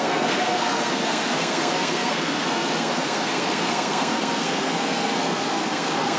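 Nemesis inverted roller coaster and its station machinery running: a steady mechanical noise with a faint high whine.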